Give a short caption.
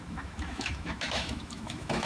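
A dog mouthing and carrying a stiff paper mailer.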